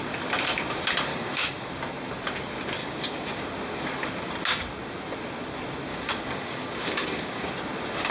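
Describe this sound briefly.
Plastic clicks and knocks from the HP G60 laptop's case being handled and pried apart.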